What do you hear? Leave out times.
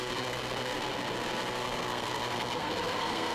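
Honda VFR400 race bike's V4 engine running hard, with rushing wind on an onboard camera.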